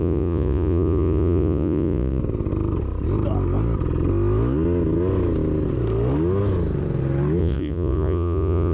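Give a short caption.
Dirt bike engine revved up and down again and again under load, its rear wheel spinning for grip in mud.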